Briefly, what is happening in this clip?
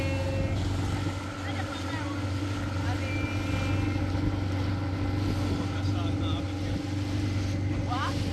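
A small motorboat's engine running steadily under way, a constant low drone with a few steady higher tones, over the rush of water and wind.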